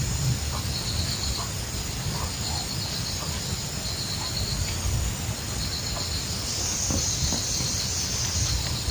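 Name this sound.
insect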